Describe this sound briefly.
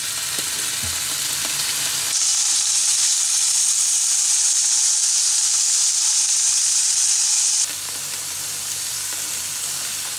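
Cubed chicken and chopped garlic sizzling in oil in a nonstick frying pan over a gas burner, stirred with a spatula.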